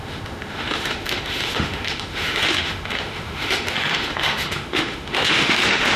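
Scissors cutting through a plastic poly mailer, the plastic crinkling as it is held and snipped: a quick run of snips and crackles that grows louder near the end.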